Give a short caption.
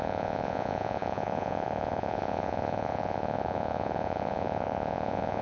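Steady drone of an ultralight aircraft's engine and propeller, heard on board in flight, holding an even pitch and level throughout.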